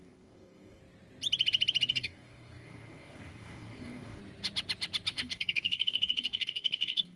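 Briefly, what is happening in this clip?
Male greater green leafbird (cucak ijo) calling in bursts of fast repeated notes.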